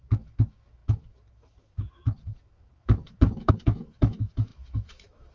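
Ink pad being tapped repeatedly onto a clear rubber stamp held in a stamping platform: a run of short, dull taps at an uneven pace, with a brief pause about one and a half seconds in.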